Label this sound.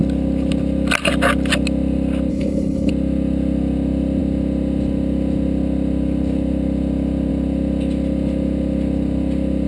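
handling knocks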